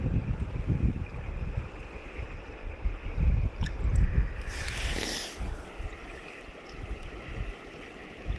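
Gusty wind buffeting the microphone over the steady rush of stream water in the shallows, with a short splash about four and a half seconds in as a fish held in the current is let go.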